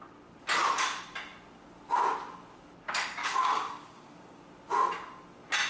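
A man's sharp, effortful breaths or grunts, four of them about one every second and a half, in time with the reps of a dumbbell curl.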